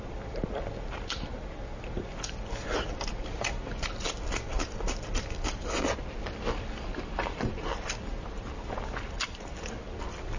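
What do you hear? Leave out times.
Eating sounds of spicy pork elbow: wet chewing and lip smacking, with many short sticky clicks and crackles from plastic-gloved hands pulling the meat apart in sauce.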